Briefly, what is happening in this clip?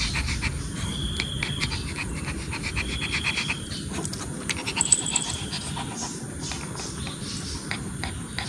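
Puppy suckling from its mother dog: faint wet smacking and clicking.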